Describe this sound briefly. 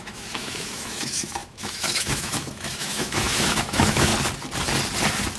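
Plastic packaging wrap crinkling and rustling as it is pulled off and crumpled.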